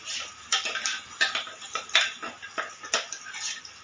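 Spoon scraping and clinking against a bowl and a stainless steel pot as thick tomato-onion paste is scooped out and dropped in: a string of sharp knocks and scrapes, about two a second.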